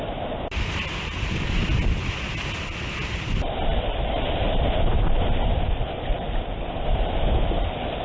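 Typhoon wind buffeting the microphone in gusts, over the steady hiss of rain.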